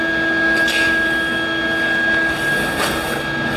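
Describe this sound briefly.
A steady machine hum with a low tone and a higher whine, with a couple of faint clicks.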